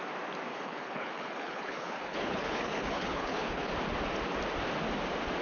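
Shallow stream current rushing steadily around the wading angler. About two seconds in it gets louder, with a low rumble added.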